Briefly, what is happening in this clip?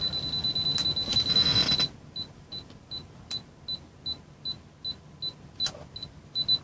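GVDA GD118B multimeter's non-contact voltage detector beeping high-pitched.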